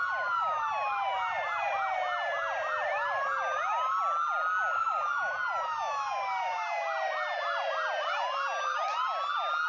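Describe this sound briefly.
Several police sirens sounding together: a fast yelp under slower wails that rise and fall over and over, from an approaching convoy of police vehicles and motorcycles.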